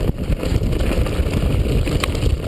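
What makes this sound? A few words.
mountain bike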